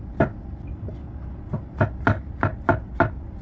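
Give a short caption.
Chef's knife slicing button mushrooms thinly on a wooden chopping board.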